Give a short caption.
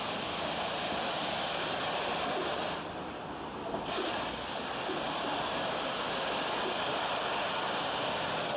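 Steady rushing wind noise, with a Class 484 electric train, a converted former London Underground D-stock unit, drawing slowly into the station underneath it.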